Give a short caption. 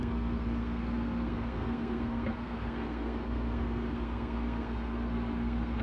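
Steady hum inside a Semboku Rapid Railway 7000 series train car standing still at a platform.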